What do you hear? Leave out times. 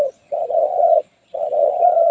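Spotted doves cooing.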